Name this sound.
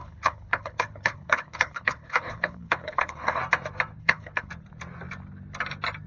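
car starter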